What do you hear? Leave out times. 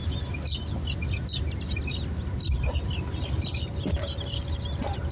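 Small birds chirping continuously in a dense, irregular chatter.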